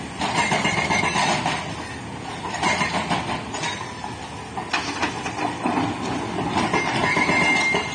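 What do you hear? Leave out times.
Hydraulic rock breaker on a Sany SY210C-9 excavator hammering rock in repeated bursts of rapid blows with short pauses between them, over the steady running of the excavator's diesel engine.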